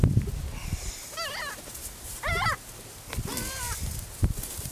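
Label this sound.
gull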